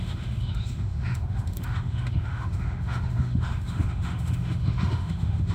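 Gray horse cantering on arena sand: soft, rhythmic hoofbeats and breathing about every half second, over a steady low hum.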